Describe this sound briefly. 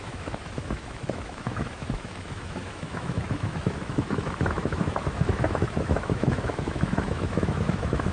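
Horse hooves galloping on dirt: a dense, fast clatter of hoofbeats over a steady hiss.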